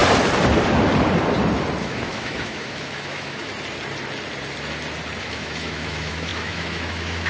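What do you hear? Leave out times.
Heavy rain falling steadily on wet pavement.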